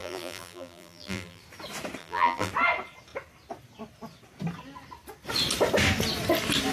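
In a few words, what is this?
chicken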